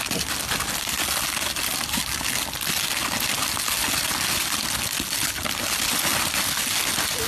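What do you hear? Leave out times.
Plastic snack wrappers crinkling and crackling as a troop of macaques tears at and eats packaged snacks.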